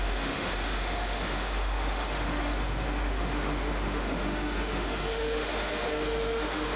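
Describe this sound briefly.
Two coupled Class 172 Turbostar diesel multiple units pulling out of the station past the platform. Their underfloor diesel engines run with a steady low rumble and a whine that shifts in pitch as the train moves off.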